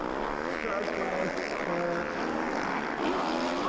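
Motocross bike engine revving on track, its pitch rising and falling as the throttle opens and closes.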